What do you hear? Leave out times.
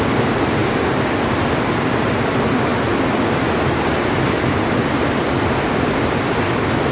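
Steady, even rushing noise with no change in level and no distinct events.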